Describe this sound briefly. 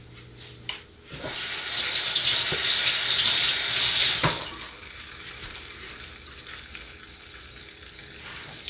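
Chicken wings deep-frying in a pot of foaming oil, a low steady bubbling hiss; the foaming comes from Coca-Cola in the batter.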